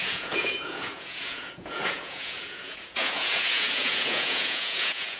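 A broom sweeping broken plate shards across a wooden floor: a short ringing clink about half a second in, then a steady scraping, rustling noise from about three seconds in.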